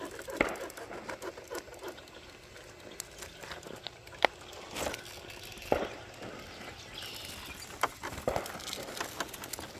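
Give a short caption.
A Traxxas TRX4 K10 RC rock crawler's tyres and chassis crunching and knocking over rocks and gravel as it crawls.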